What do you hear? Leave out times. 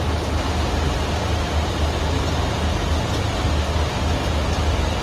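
Steak sizzling steadily in a hot pan over a low steady hum.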